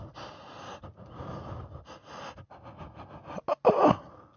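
A man breathing heavily into a microphone in a run of noisy breaths, ending about four seconds in with a loud vocal sound that falls in pitch.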